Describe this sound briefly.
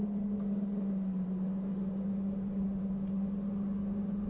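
Electric go-kart's motor whining at a near-steady pitch, dipping and rising only slightly, over a low rumble of the kart on the track.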